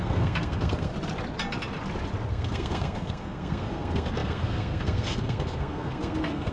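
Steady low rumble of a fishing boat at sea, with scattered short clicks and knocks.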